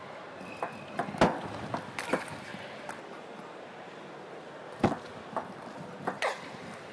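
Table tennis rally: the celluloid ball's sharp clicks off rubber-faced rackets and the table at an irregular pace, over steady arena background noise. Two much louder knocks come about a second and a half and four and a half seconds in.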